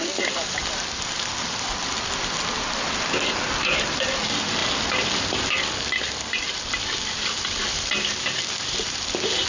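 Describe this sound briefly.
Pad Thai rice noodles and egg sizzling in hot oil in a metal wok, stir-fried with a metal spatula.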